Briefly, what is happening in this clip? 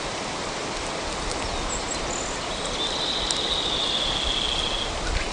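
Steady rush of a fast-flowing, swollen river.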